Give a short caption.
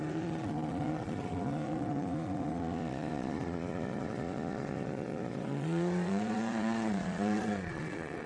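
Arctic Cat ZR snowmobile's two-stroke engine running, revving up and dropping back a few times.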